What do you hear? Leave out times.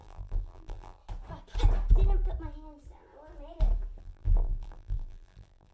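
Clusters of thumps from a child moving and landing on a gymnastics floor mat, with short bursts of her wordless vocalizing.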